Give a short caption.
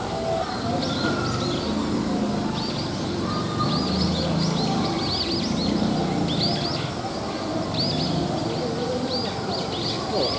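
Small birds chirping again and again in short high notes, over a low background murmur.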